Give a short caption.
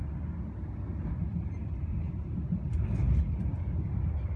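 Passenger train running along the track, heard from inside the carriage.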